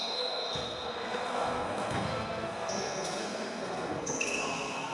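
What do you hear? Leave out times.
Live basketball play on a hardwood court: the ball bounces repeatedly, players shout, and short high squeaks come and go, all echoing in a large gym.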